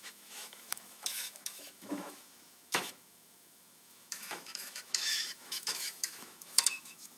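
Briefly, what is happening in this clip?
Handling noises: scattered light clicks, knocks and rattles with some rustling and scraping, as small objects and fishing gear are moved about.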